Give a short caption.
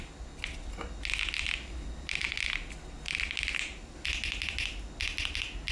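Typing on a Jris75 mechanical keyboard with stock HMX Macchiato linear switches, built plateless with switch foam and case poron foam: fast runs of keystrokes in bursts separated by short pauses.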